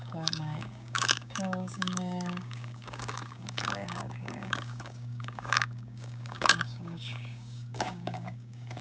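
Handling noise from a small leather handbag packed with cosmetics: items shifted by hand and knocking against each other, with scattered sharp clicks, over a steady low hum.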